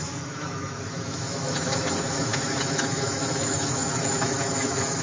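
Vehicle engine idling steadily, an even drone with no revving and a few light clicks over it.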